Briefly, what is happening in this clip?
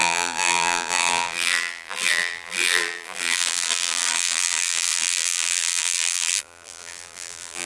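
Abrasive worked over a wooden ash cleaver handle: about eight hand rasping or sanding strokes.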